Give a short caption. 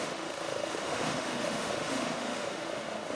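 Eurocopter EC135 air-ambulance helicopter running on the ground with its main rotor turning: a steady turbine whine and rotor noise as it warms up for take-off.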